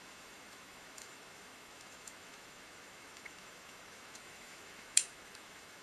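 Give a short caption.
Scattered small, sharp clicks and taps at irregular intervals from the blue plastic casing and scroll wheel of a disassembled Logitech M275 wireless mouse being handled.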